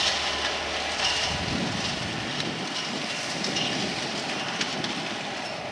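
Steam-hauled passenger train going away along the line behind 60163 Tornado: a steady rumble and rail noise from the coaches' wheels, with short bursts of clatter about once a second, slowly fading.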